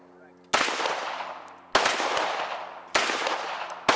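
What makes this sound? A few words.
pistol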